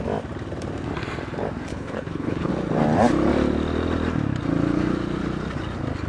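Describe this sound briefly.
Dirt bike engines running on a trail ride, the revs rising and falling with the throttle, with scattered short knocks and scrapes.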